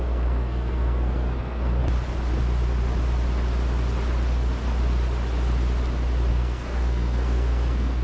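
Motorboat engine running with a steady low rumble, under a constant rush of wind and water noise.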